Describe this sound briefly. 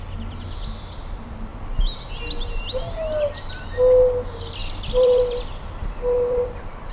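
Night ambience of crickets trilling steadily.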